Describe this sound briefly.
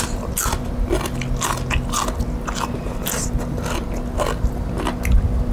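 A person chewing and biting food close to the microphone: wet mouth clicks and small crunches.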